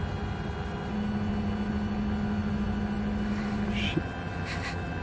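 3D food printer's motors humming as the nozzle extrudes paste, a steady low tone over a constant background hum. The tone gets louder about a second in and stops with a faint click about four seconds in.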